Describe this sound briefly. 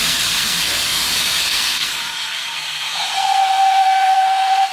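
Steam locomotive, GWR Avonside 0-4-0 saddle tank no.1340 Trojan, hissing steam.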